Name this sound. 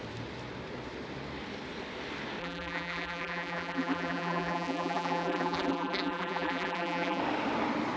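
vehicle engine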